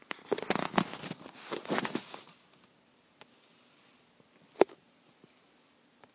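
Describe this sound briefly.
Stylus tapping and sliding on a tablet's glass screen.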